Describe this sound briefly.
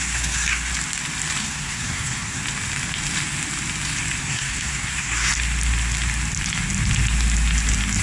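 Takoyaki batter sizzling and crackling in the wells of a takoyaki pan: a steady frying hiss scattered with small pops.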